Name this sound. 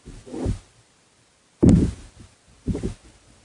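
plastic bottle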